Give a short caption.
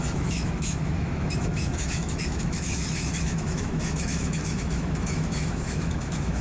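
Kinki Sharyo light rail train running on the tracks, a steady low hum with many short clicks.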